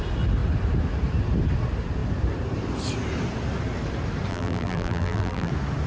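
City street noise: a steady rumble of traffic with wind on the microphone.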